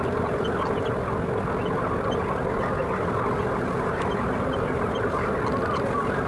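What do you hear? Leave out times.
A flock of many birds calling at once, a steady dense chorus of overlapping calls that keeps on without a break.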